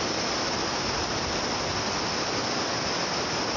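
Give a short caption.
Steady rushing noise like running water, with a steady high-pitched hiss above it, unchanging throughout.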